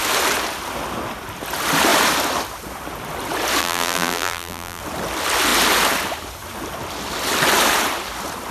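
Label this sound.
waves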